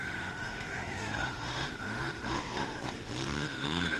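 ATV engine running, then from about one and a half seconds in revving up and down in quick repeated blips, about two a second.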